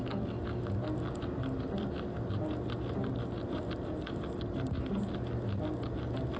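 Guinea pig chewing: a fast, irregular run of small clicks.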